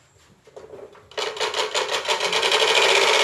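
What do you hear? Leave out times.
Homemade bicycle 'motorcycle sound' exhaust, a PET bottle with a plastic flap struck by the spokes of the spinning rear wheel.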